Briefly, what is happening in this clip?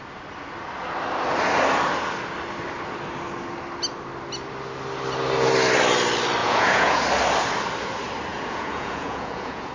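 Road traffic: cars passing close by one at a time, about four passes, each swelling and fading away.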